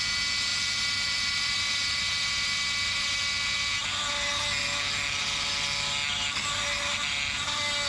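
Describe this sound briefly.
Electric die grinder running steadily, its burr grinding a piece of cast iron held in a vise. Its whine shifts in tone several times as the cut changes.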